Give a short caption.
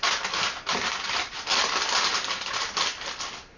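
Baking paper crinkling and rustling in irregular scrunches as hands press raw minced meat flat onto it in a lined baking tray.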